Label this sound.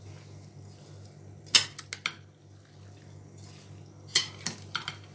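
spatula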